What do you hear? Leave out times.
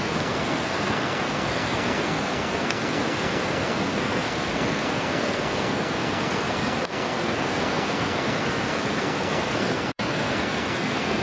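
Swollen, silt-laden river in flood, its fast turbulent water rushing with a loud, steady noise, broken briefly by three short silent gaps.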